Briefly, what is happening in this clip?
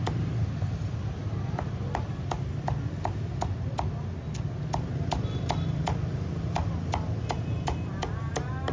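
Meat cleaver chopping roast pork on a thick round wooden chopping board.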